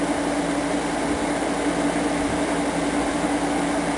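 Steady machine hum with a low, even droning tone and a faint hiss, unchanging throughout.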